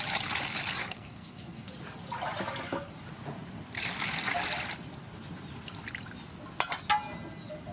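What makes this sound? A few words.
water splashing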